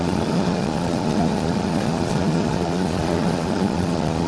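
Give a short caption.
Airbus A380's GP7200 engines and airflow heard from inside the cabin while on the ground: a loud steady rush.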